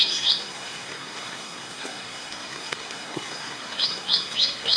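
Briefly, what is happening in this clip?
Light rain falling steadily on flooded ground and banana leaves.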